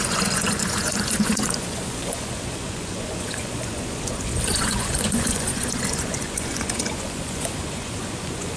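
Water being poured and trickling, in two short spells a few seconds apart.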